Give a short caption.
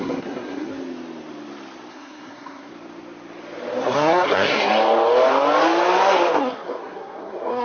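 Supercar engine running.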